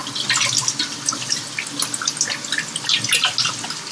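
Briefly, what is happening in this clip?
Water from a running kitchen tap splashing over hands as they are rubbed and rinsed, dripping and spattering into a stainless steel sink, with many faint, irregular splashes: soap suds being rinsed off.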